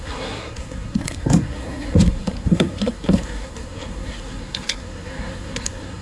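A handful of dull knocks, the loudest about two seconds in, then a few light clicks near the end: fishing rod and reel being handled against the hull of a plastic kayak.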